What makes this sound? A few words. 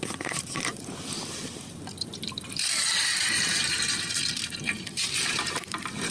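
bottle pouring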